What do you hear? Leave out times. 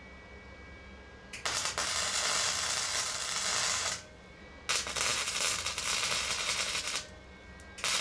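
Lincoln Electric 140 flux-core wire-feed welder tack-welding a 2x6 steel tube rocker to the body sheet metal.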